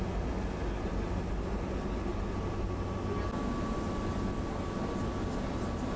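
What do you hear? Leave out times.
Steady cabin noise inside an E-3A AWACS aircraft in flight: a continuous engine and airflow drone with a faint steady whine above it.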